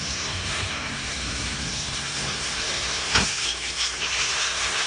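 Garden hose spray nozzle hissing steadily as water sprays onto fish belly meat and a stainless steel table, rinsing off the slime. A brief knock about three and a half seconds in.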